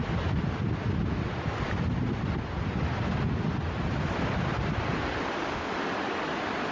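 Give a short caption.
Wind buffeting the microphone in uneven low gusts, over a steady rushing hiss.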